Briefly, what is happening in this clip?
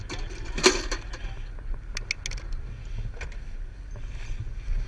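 Metal clicks and clanks of an M2 .50 calibre machine gun being reloaded: the ammunition can set on its mount and a linked belt of cartridges laid into the open feed tray. A vehicle's engine rumbles steadily underneath.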